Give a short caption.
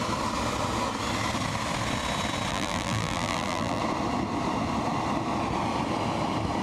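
Homemade electric jet engine running: a brushless electric motor spins a centrifugal compressor feeding a kerosene-burning combustion chamber. It makes a loud, steady rushing roar with faint high whining tones in it.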